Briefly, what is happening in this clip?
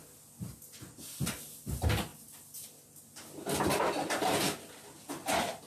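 Kitchen cupboards and drawers being opened and shut, with scattered knocks and clatter of rummaging.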